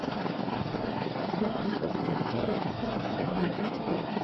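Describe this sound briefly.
The 12.5 hp Briggs & Stratton engine of a riding lawn mower running steadily as the mower is driven along.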